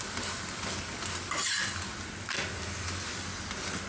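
Oiled garlic thepla sizzling softly and steadily on a hot tawa griddle. A metal spatula scrapes across the flatbread and griddle about one and a half seconds in, then knocks against it once more a moment later.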